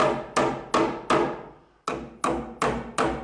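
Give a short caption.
Hammer driving nails into a wooden wall stud to fasten an electrical box.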